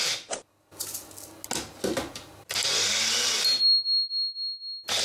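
Small electric grinder (a press-to-run mini mixer) run in short bursts, grinding warm toasted sesame seeds and a spoonful of oil into tahini paste. It stops about half a second in, runs again for about a second near the middle, and starts once more near the end.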